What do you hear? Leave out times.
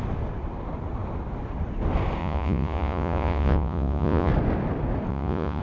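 Wind rushing over an action camera's microphone during a paraglider flight.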